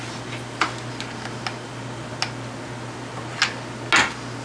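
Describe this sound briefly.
Scattered light clicks and taps from hands working with a hot glue gun and lace-wrapped wire on a tabletop.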